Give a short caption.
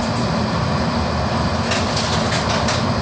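Coconut-milk vegetable curry simmering in a wok on a gas burner.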